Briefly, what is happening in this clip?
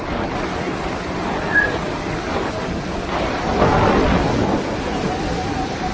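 Go-kart engine running under heavy wind rumble on the microphone.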